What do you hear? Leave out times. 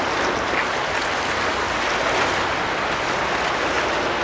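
Steady outdoor wash of wind and water at the shoreline.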